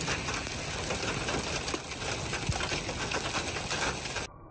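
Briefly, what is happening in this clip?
Muddy rainwater runoff rushing and splashing down a rocky mountain gully: a loud, steady rush of water.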